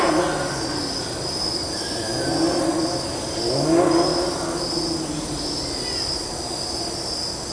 Meramec Greenway Trail, Kirkwood, Missouri, USA - Parking Lot Racing
Evening recording of what sounds like auto racing in a parking lot on the other side of the Meramec River captured at the river bank just off the Meramec Greenway Trail.
Missouri, United States of America, 16 September 2020, ~19:00